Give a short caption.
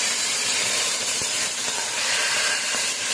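Raw meat on the bone sizzling hard in hot oil and fried onions in a pot. The sizzle starts suddenly as the meat goes in and holds steady, with a few clicks of the spatula against the pot as it is stirred.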